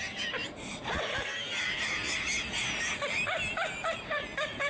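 A person laughing hard and squealing in high-pitched bursts, with two dull knocks about a second in.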